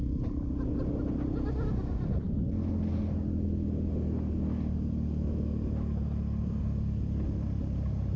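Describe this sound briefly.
Suzuki DR-Z400SM's single-cylinder four-stroke engine, fitted with an FCR carburettor, running on the road. The engine note rises and falls with the throttle, with sudden steps in pitch as the gears change.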